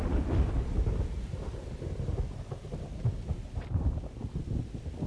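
Thunderstorm: a deep, continuous rumble that swells and eases, with rain.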